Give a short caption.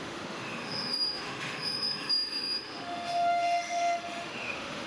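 Kyosan type-21 acoustic pedestrian signal speaker playing its imitation-bird 'piyo-piyo' walk tone.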